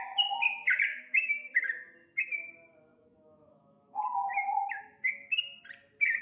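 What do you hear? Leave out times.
Yellow-vented bulbul (trucukan) singing.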